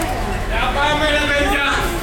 Kallidromiou street, Athen - market day, walking
market day at Kallidromiou street, a friendly place, fruit and food sellers sind sometimes and communicate accross their stands. Short walk along the market course.
(Sony PCM D50, DPA4060)
9 April, ~10:00